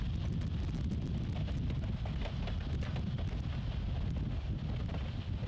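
Heavy wind buffeting on the microphone and road rumble from a car driving alongside a passing train, a steady low roar with faint clicks through it.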